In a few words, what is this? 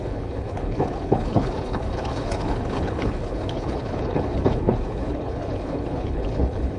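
train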